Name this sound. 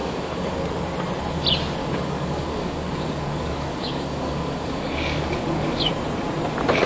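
sparrow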